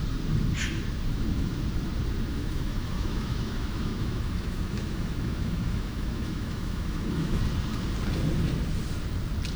Soundscapes > Urban
Antwerp in the morning. Some traffic, pigions coeing. Recorded at 6am with 3DIO mic.